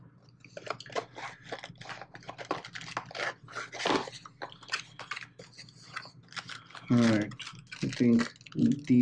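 Hands opening a small cardboard box and pulling out a plastic-bagged speaker set: a quick run of rustles, scrapes and crinkles. A man's voice comes in briefly near the end.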